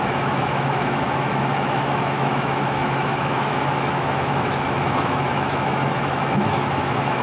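Steady workshop hum with a low drone underneath. A few faint light clicks of small metal pen parts being handled on a pen press, and one short knock about six and a half seconds in.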